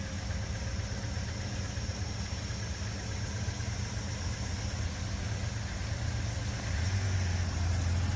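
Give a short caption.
Modified Suzuki Gypsy 4x4's engine running as it drives through shallow water, growing louder as it comes closer.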